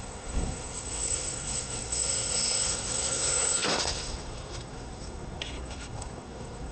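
Radio-controlled Batplane model's motor giving a high steady whine that grows louder as it comes in low, then cutting off with a thump as the plane lands on the grass about three and a half seconds in. After that, only faint scattered clicks and rustles.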